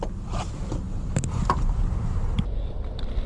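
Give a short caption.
Car keys jangling with a string of clicks and knocks inside a Honda Civic.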